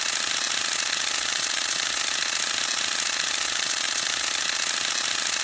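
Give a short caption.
Canon EOS-1D X Mark II DSLR firing a continuous high-speed burst: its mirror and shutter clatter in a rapid, even, unbroken rattle.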